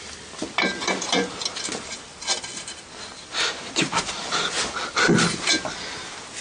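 Scattered short metal knocks and scrapes as a tool is handled in the bore of an IZH Jupiter-4 cast-iron cylinder clamped in a vise. There is a cluster about half a second in and another with one louder knock about five seconds in. No drill is running.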